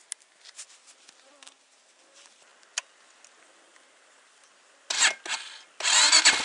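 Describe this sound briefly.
Small motorcycle being started: faint clicks.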